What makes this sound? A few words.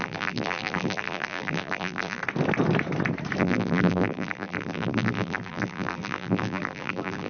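applause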